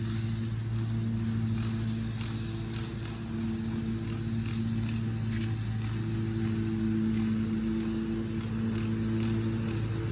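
A motor engine idling steadily, with a few faint light clicks over it.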